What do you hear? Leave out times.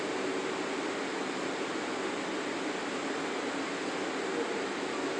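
New York City Subway R62A train standing in the station with its doors open, giving off a steady rushing hum from its onboard air-conditioning and equipment.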